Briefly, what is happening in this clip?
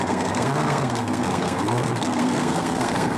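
A drag racing car's engine running loud at a steady speed after a burnout.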